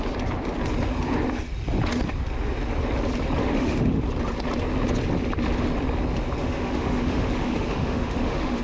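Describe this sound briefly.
Mountain bike rolling fast downhill on a dirt trail: continuous tyre rumble and wind buffeting the microphone, with a steady hum and two brief dips in the noise.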